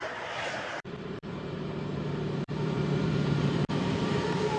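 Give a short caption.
A train running: a steady low hum with a rushing noise over it, broken by several brief, sudden dropouts.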